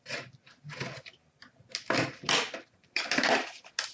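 Plastic wrapper on a hockey card pack being torn and crinkled by hand: irregular crackling bursts, loudest about two and three and a half seconds in.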